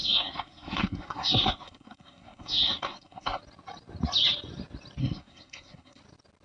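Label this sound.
bicycle pump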